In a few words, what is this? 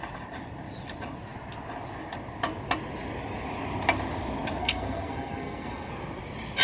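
tools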